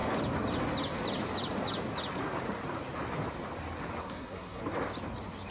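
A bucket load of earth pouring from a mining shovel into a dump truck's steel bed: a heavy rushing rumble, loudest in the first second as the load drops, with a smaller surge about five seconds in.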